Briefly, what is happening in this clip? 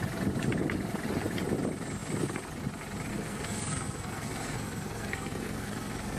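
An engine idling steadily, a low even rumble, with a few faint clicks over it.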